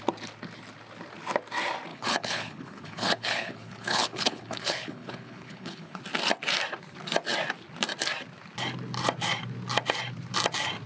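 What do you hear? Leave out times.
Kitchen knife slicing myoga (Japanese ginger buds) thinly on a wooden cutting board: a quick, uneven run of crisp cuts with the blade knocking on the board.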